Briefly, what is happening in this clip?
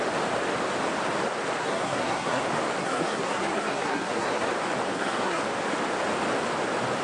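River rapids rushing over rocks: a steady, unbroken wash of white water.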